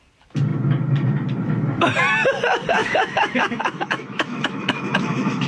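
A person snickering and chuckling, starting about two seconds in, over a steady noise that begins about half a second in.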